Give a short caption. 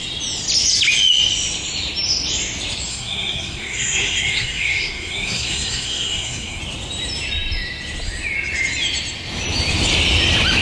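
Birds chirping and calling, many short high notes overlapping.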